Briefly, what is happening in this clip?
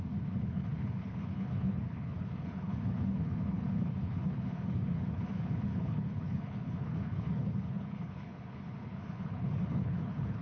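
Steady low rumble of wind buffeting an outdoor nest camera's microphone, swelling and easing slightly.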